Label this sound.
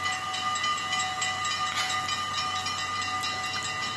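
crossing bell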